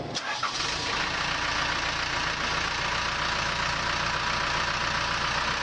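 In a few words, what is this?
loader engine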